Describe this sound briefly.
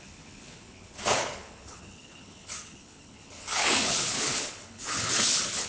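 Aluminium-framed glass sliding door panels being pushed along their track, knocking against the frame. There are sharp knocks.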